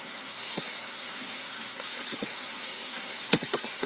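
Computer keyboard keystrokes: a few single key taps, then a quick run of taps about three and a half seconds in, over a steady hum of a computer fan.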